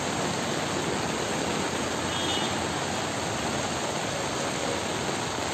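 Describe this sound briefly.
Heavy rain pouring onto a flooded street: a steady, loud rushing hiss of rain and water.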